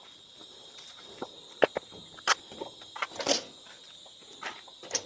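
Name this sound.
motorbike handling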